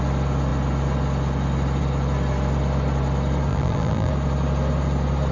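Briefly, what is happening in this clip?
Volvo L180 wheel loader's diesel engine running steadily at a low, even speed, heard close up from on the machine.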